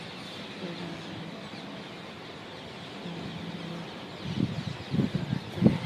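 A flock of rose-ringed parakeets calling from the trees: many overlapping short, high, shrill calls. From about four and a half seconds in, loud irregular low buffeting rises over the birds.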